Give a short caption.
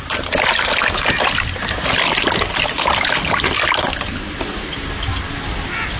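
Water sloshing and splashing.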